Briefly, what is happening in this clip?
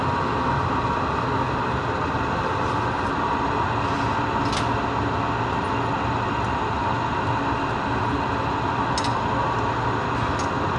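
Steady roar of glass-furnace burners and blowers, with a few sharp clicks of metal glassworking tools against the hot glass or the bench.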